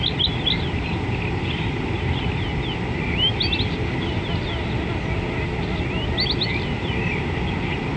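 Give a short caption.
Birds chirping in short, high calls scattered throughout.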